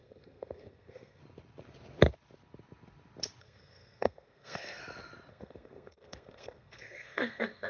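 A few sharp knocks and clicks in a small room, the loudest about two seconds in, then a woman's voice starts up near the end.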